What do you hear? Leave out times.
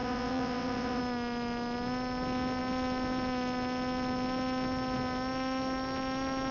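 Brushless outrunner motor and propeller of a Swift II flying wing droning steadily, heard through the onboard audio of the 5.8 GHz video downlink.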